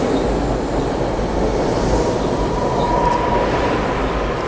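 SEPTA Regional Rail electric train passing close by, a steady rumble and rattle of wheels on the rails. A faint high tone rises out of it for about a second just past the middle.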